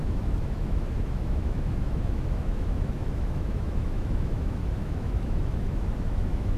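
Wood fire burning with a steady, low rushing noise and no distinct crackles.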